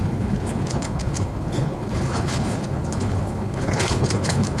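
Small clicks and crinkles of fingers handling chips and wings in cardboard food boxes at a table, over a low room hum, with a quick run of clicks about four seconds in.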